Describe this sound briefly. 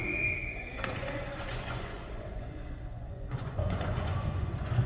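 Live inline hockey game sound in a hall: repeated sharp clacks and thuds of sticks and puck hitting the wooden floor and boards, over the rumble of skate wheels, with players' voices calling out and a few brief high-pitched chirps.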